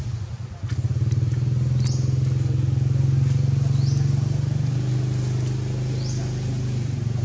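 A small engine running steadily nearby with a low drone that cuts in at the start and dips briefly about half a second in. A short, high rising chirp repeats about every two seconds over it.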